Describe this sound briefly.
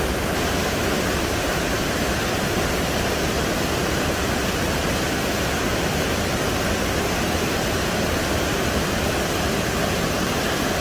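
Whitewater rapids of the upper Niagara River rushing over shallow rocky ledges, loud and steady throughout.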